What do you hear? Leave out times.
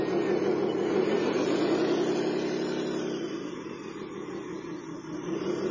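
Radio-controlled hydraulic CAT wheel loader running: a continuous engine-like drone that rises and falls in pitch as the machine is worked.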